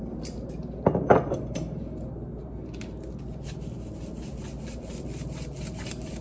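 A bottle set down on a tiled counter with a knock about a second in, then a salt shaker shaken over a bowl of shredded carrots: a quick dry rattle of salt, about four shakes a second.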